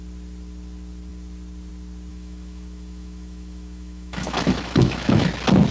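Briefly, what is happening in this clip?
Steady low hum with several constant tones, typical of an old VHS tape transfer.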